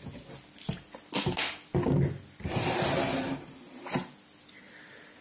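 Plastic screw cap of a Müllermilch bottle being twisted and handled: a few sharp clicks and some rustling, with a short, louder low sound about one and a half seconds in. The cap gives no moo, so it is not a winning cap.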